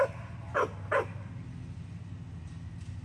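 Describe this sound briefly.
A dog barking in quick pairs.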